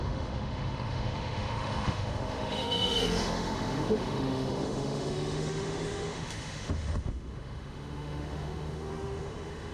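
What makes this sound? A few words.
scooter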